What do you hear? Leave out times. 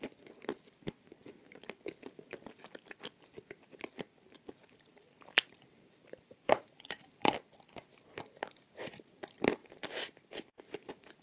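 Dry edible clay chunks being bitten and chewed: irregular sharp crunches and crackles, with a few much louder bites.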